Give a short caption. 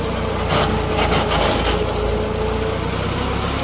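Diesel farm tractor engine running steadily under load while pulling a spring-tine cultivator through loose soil, with the rattle and scrape of the cultivator's frame, chains and tines.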